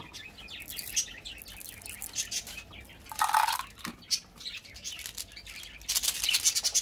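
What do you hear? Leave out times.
Hard plastic candy containers being handled and opened by hand: irregular clicks, scrapes and squeaks of plastic caps and tubes, with candy-coated chocolate buttons rattling inside.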